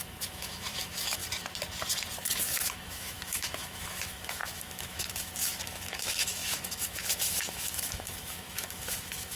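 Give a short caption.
A sheet of origami paper crinkling and rustling as it is folded and creased by hand, with many small irregular crackles throughout.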